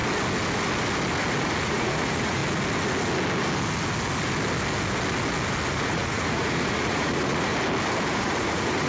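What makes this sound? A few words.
wind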